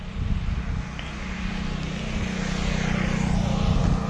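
Engine drone of a motor vehicle, growing gradually louder as it approaches, over a low, uneven rumble.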